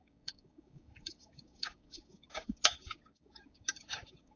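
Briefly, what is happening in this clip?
Irregular light metallic clicks and clinks of an Allen wrench working on a hydraulic disc brake caliper's mounting bolts as they are loosened and the caliper is taken off the fork.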